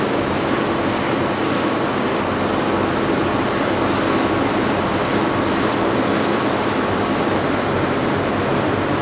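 Textile factory machinery running steadily: an even whirring noise with a low, constant hum and a few faint ticks.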